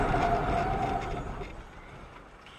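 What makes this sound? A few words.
car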